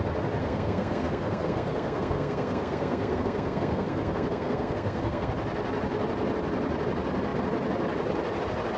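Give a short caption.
Automatic car wash heard from inside the car cabin: water spraying over the glass and body with a steady rushing noise and machinery hum.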